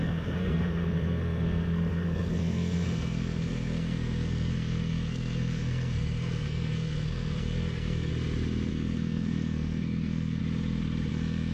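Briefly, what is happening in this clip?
Yamaha YZF R6's 600 cc inline-four engine running under way as the bike is ridden.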